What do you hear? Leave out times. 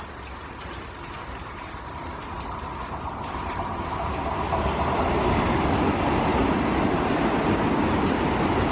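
Vande Bharat Express electric trainset passing close by, its wheels rolling on the rails.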